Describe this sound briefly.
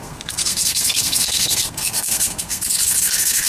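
A small metal plane part rubbed by hand back and forth on sandpaper laid flat, in runs of quick scratchy strokes.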